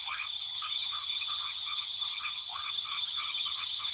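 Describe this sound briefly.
Frog chorus ambience: many overlapping short croaks and chirps over a steady high trill.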